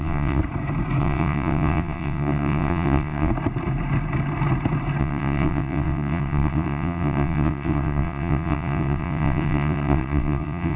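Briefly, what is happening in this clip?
Outboard motor of a RIB boat running steadily at speed through dense brash ice.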